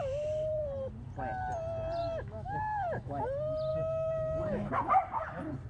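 Huskies howling: a series of long, steady howls about a second each, often starting with a glide in pitch, with two dogs overlapping at times. A short, louder outburst comes near the end.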